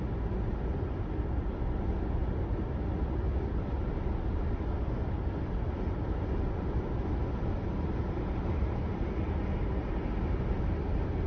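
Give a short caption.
Steady road and tyre noise inside a car cruising on an expressway, a low rumble that holds level throughout.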